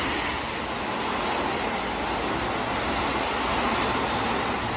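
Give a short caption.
A passing train running through the station platform without stopping.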